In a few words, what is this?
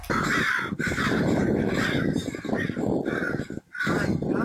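crow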